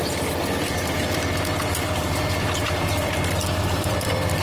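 Steady low hum of the ferry's engines and machinery, with a few light clinks of serving tongs and dishes at the buffet counter.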